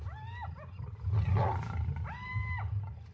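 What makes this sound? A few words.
hyena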